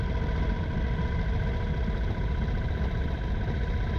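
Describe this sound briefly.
Triumph Thunderbird LT's parallel-twin engine running steadily while the motorcycle cruises at an even speed, with a heavy low rumble and no change in pitch.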